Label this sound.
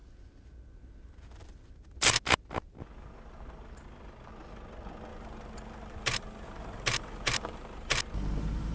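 truck engine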